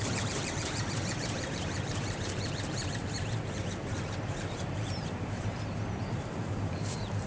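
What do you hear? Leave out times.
Wind buffeting the microphone in a steady low rumble.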